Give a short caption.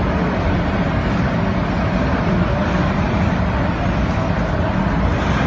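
Steady low hum and rumble of a large ship's machinery and ventilation, with an even hiss over it.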